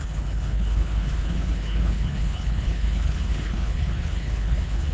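A steady low rumble that fills the whole stretch, with no clear animal call over it.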